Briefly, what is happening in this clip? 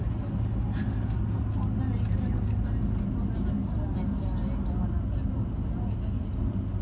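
Airport apron bus engine running, heard from inside the passenger cabin as the bus drives across the apron: a steady low drone whose pitch shifts a few times as it speeds up and slows. Voices murmur faintly under it.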